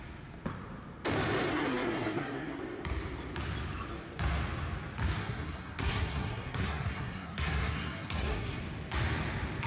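Basketball being dribbled slowly on a hardwood gym floor, about one bounce every three-quarters of a second, each bounce echoing in the large hall. A louder thud a little over a second in.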